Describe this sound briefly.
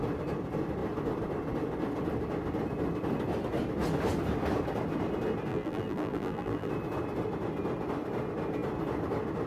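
Passenger train running at speed over a steel truss bridge: a loud, steady rumble and clatter of wheels and rails.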